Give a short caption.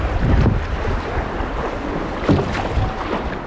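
Water rushing and splashing around a kayak paddling through river rapids, with wind buffeting the microphone as a low rumble.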